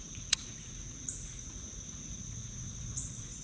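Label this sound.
insects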